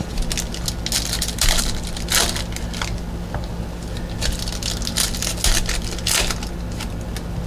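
Trading cards being handled and shuffled into stacks, with the crinkle of torn foil card-pack wrappers: a string of irregular sharp clicks and rustles, a few of them louder snaps.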